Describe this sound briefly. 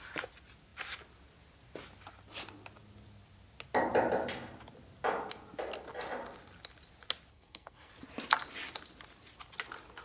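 Plastic motorcycle tail section and its hardware being worked by hand: scattered clicks and knocks.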